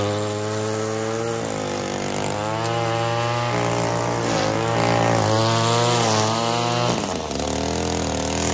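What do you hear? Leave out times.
Two-stroke engine of an Echo string trimmer running, its pitch rising and falling several times as the throttle is worked.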